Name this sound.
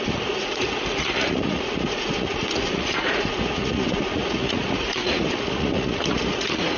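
slide hammer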